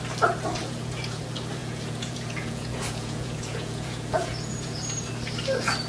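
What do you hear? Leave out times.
A litter of black German Shepherd puppies eating from stainless steel bowls: faint chewing, lapping and small clicks against the bowls, with a few short squeaks scattered through, over a steady low hum.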